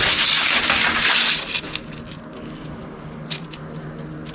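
Sheets of printer paper rustling and crinkling as pages are handled and turned, loudest in the first two seconds, then a few soft paper ticks over a faint steady hum.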